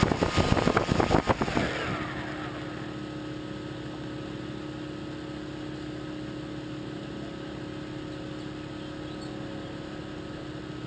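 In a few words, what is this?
engine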